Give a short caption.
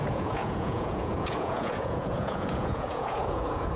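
Skateboard wheels rolling over a stone-tiled plaza.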